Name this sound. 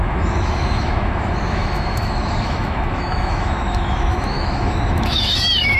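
kitten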